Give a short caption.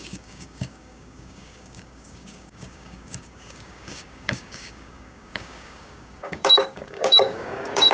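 Soft taps and rustles of floured udon strands being twisted and laid on a wooden cutting board.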